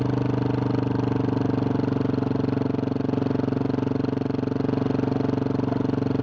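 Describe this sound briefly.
Husqvarna 701 Supermoto's single-cylinder engine, breathing through a Wings aftermarket exhaust with a large dB killer, running steadily while riding a dirt road.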